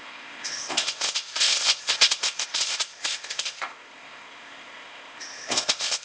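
Wire-feed (MIG) welder arc crackling and sputtering as weld is laid over cracks in a steel car frame. It fires in two runs: one starting about half a second in and lasting about three seconds, and a second starting near the end, with a steady hiss between.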